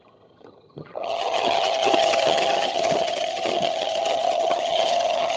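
A toy RC stunt car's electric drive motors whine at a steady pitch as its wheels scrabble and crunch over loose gravel. The sound starts about a second in, after a short quiet pause.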